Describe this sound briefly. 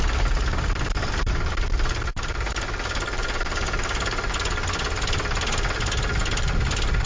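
Powertrac 439 Plus tractor's three-cylinder diesel engine running steadily as the tractor pulls a groundnut digger through the field under load.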